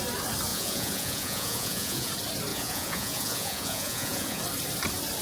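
Steady sizzle of food frying on a hot griddle, with a few sharp clicks.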